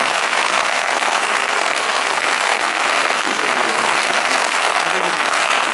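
Soft rain falling steadily: an even hiss with no other sound standing out.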